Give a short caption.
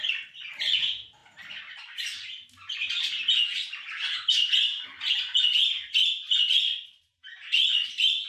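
Budgerigar chatter.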